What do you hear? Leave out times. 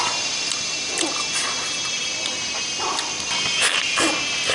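Close-up eating sounds of someone biting into and chewing grilled fish: wet lip smacks and mouth clicks, a few of them sharp. Behind them runs a steady, high-pitched insect trill.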